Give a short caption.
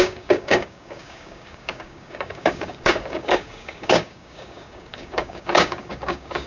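The back cover of a Dell Inspiron One 2330 all-in-one PC snapping onto the chassis as it is pressed down around its edges: a string of sharp clicks at uneven intervals, some in quick pairs or threes, as its clips catch one after another.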